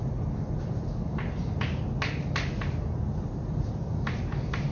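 Chalk writing on a chalkboard: a string of short, irregular taps and scrapes as each stroke of the chalk meets the board, over a steady low room hum.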